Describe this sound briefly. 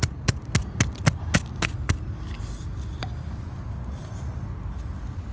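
A wooden stick jabbing at hard clay and rock to dig out a half-buried geode.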